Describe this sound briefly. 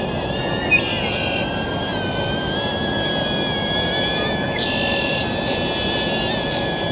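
DJI Avata cinewhoop drone's propellers whining steadily in flight, several tones shifting slightly in pitch as the motors change speed, over a steady rushing hiss.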